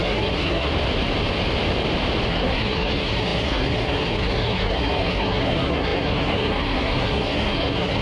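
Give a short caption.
Loud, steady rush of wind from the airflow over a camera mounted on the wingtip of a FOX aerobatic glider in flight.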